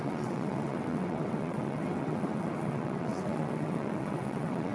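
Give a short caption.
Airliner cabin noise at cruising altitude: a steady, even rush that does not change.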